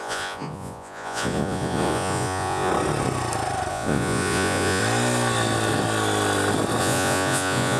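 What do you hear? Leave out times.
Honda CRF100F's small single-cylinder four-stroke engine being restarted after stalling on a hill climb. A few short knocks are heard from the kick-starting.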